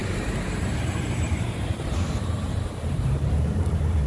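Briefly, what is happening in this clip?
Low, steady rumble of road traffic.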